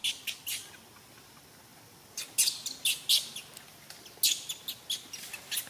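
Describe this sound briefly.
Birds chirping.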